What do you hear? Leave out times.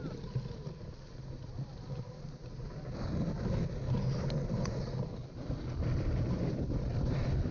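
Dog sled moving fast over packed snow.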